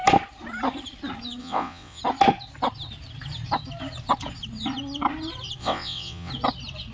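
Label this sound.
knife chopping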